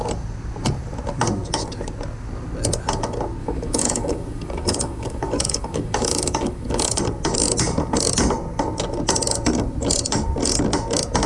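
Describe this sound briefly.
Socket ratchet wrench clicking as it tightens a headlight mounting bolt, in quick runs of clicks between strokes.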